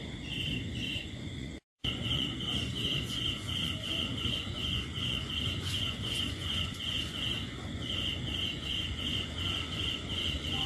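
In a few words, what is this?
cricket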